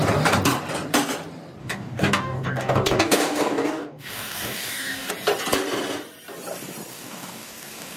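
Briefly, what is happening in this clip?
An old truck cargo body being broken apart.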